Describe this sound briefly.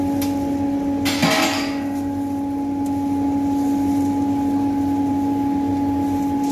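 A steady machine hum with a few fixed tones runs throughout.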